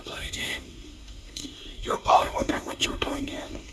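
A man whispering softly and breathily close to the microphone, faint, with a few small clicks between the whispered phrases.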